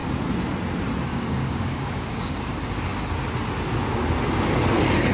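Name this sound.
vehicle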